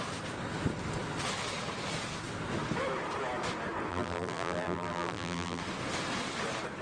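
Steady rushing noise of a firefighting hose stream spraying water onto a burning wooden sawmill building, with a single sharp knock about a second in.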